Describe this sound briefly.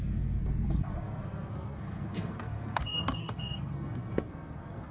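A car engine idles steadily.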